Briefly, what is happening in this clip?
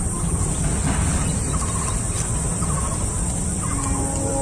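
Steady high-pitched drone of an insect chorus in a grassy field.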